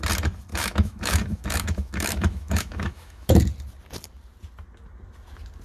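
Hand ratchet wrench clicking at about four clicks a second as a floor bolt is turned out. The clicking stops about three seconds in and is followed by a single thump.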